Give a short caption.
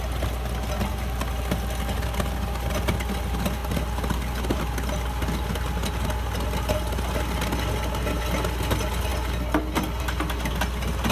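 Cat 316E excavator's diesel engine running steadily under load.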